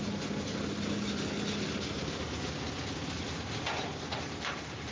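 Water-tanker truck's engine idling with a steady low hum, which fades about two seconds in, over a continuous wash of road-traffic noise.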